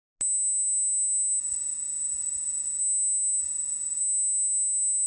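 A single steady, very high-pitched pure tone, played as a dog whistle sound, lasting about five seconds and starting and stopping abruptly with a click at each end.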